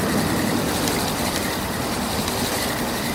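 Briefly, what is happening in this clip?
Small boat's outboard motor running steadily while the boat is underway.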